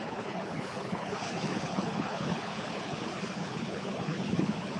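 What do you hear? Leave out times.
Waves breaking on a rocky shore: a steady rush of surf, with some wind buffeting the microphone.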